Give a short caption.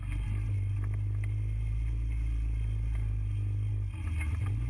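TGB Blade 425 quad's single-cylinder four-stroke engine running under load, its pitch rising and falling with the throttle.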